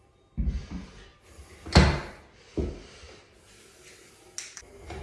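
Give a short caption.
Three heavy metal clunks from a home-gym leg machine being handled.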